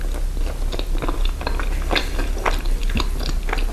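A person biting into and chewing a chicken shawarma wrap in lavash, close to the microphone: irregular small wet mouth clicks and crackles.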